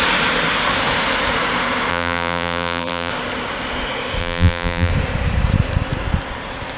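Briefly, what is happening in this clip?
Outdoor street noise.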